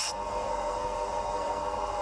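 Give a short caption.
A string of separate knocks and thunks as objects are set down on a perforated steel welding table.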